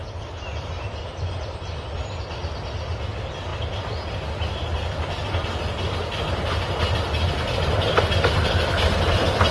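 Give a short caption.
A 10¼-inch-gauge miniature steam train approaches and runs past, its carriages rolling by on the track.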